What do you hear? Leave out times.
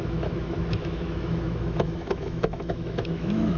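Scattered clicks and knocks of an autopilot control unit being handled and screwed to a wooden bulkhead, over a steady low hum.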